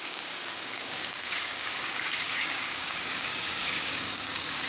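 Water poured in a steady stream from a jug into a hot wok of fried pork belly, with a continuous splashing rush as the pan fills.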